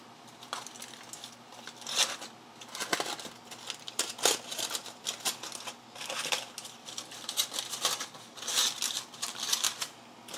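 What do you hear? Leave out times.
Aluminum foil crinkling and crackling as hands peel open a foil packet, in irregular rustles that come and go.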